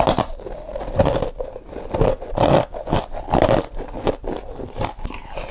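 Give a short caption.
Chunks of crushed ice bitten and chewed close to the microphone: a quick, uneven run of sharp crunches, some much louder than others.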